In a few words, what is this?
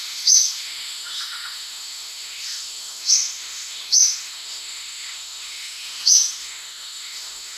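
bird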